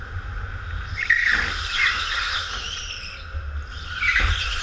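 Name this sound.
go-kart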